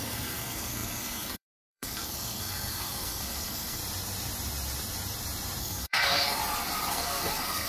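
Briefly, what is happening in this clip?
A fog machine spraying fog.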